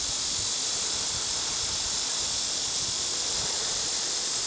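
Steady outdoor chorus of insects: an even high-pitched hiss that does not change, with a faint low rumble underneath.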